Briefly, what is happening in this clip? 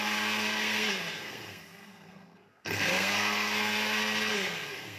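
Prestige Deluxe mixer grinder pulsed in short runs: the tail of one run.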